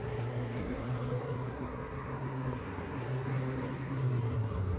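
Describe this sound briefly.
Street traffic.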